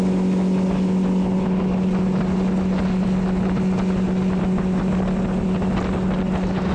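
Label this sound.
outboard motor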